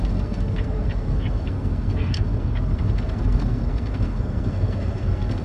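Steady low rumble of engine and tyre noise inside a vehicle driving along an asphalt highway, with a few faint ticks.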